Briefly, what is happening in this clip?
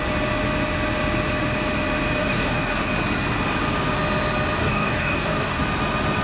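Helicopter in steady flight, heard from inside the cabin: a constant loud engine and rotor drone with several steady high tones running through it.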